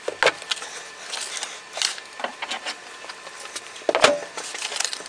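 A few knocks and clunks as a heavy wooden cabinet and paving bricks are set down on a glued-up plywood panel to weight it while the glue sets, the loudest knock about four seconds in.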